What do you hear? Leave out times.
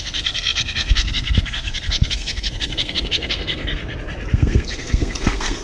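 Shiba Inu panting rapidly and steadily, with a few soft low thumps.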